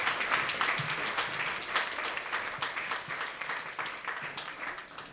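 Theatre audience applauding, the clapping thinning and dying away to near quiet.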